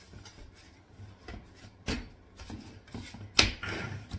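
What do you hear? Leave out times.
Frame poles and connectors of a mini greenhouse being handled and fitted together: scattered light clicks and rubbing.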